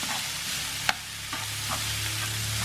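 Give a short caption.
Shredded chicken and hoa ban (Bauhinia) flowers sizzling in a nonstick frying pan as they are stir-fried with wooden chopsticks, which tap and click against the pan now and then.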